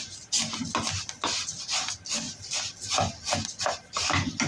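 Wooden spatula stirring oil-coated sesame seeds around a stainless steel pot as they warm over the heat: a dry rasping scrape of seeds against metal, in repeated uneven strokes.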